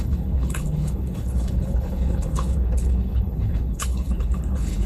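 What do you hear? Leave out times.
Close-up chewing of a fried chicken biscuit, with many short wet mouth clicks.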